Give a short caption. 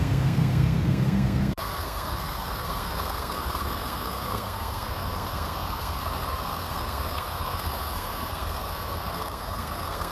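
Heavy rain and flood water streaming through streets, a loud steady rushing hiss.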